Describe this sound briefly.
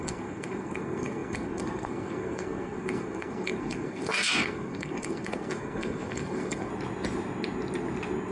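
Pet macaque chewing a mouthful of porridge, with many small wet mouth clicks and smacks.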